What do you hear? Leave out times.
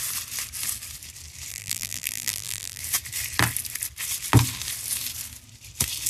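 Paradichlorobenzene mothball tablets and powder being crushed and worked in gloved hands: soft, gritty crunching and crinkling with scattered small cracks.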